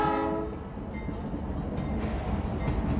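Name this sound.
freight train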